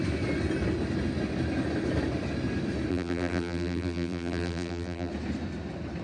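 Tank cars of a Canadian Pacific freight train rolling past: a steady rumble and rattle of steel wheels on rail, growing fainter toward the end as the cars move away.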